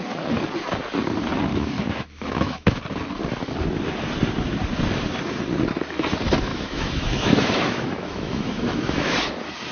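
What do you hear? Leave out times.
Wind buffeting the camera microphone and the rider's edges scraping over packed snow on a downhill run. The hiss swells again and again with the turns and grows stronger.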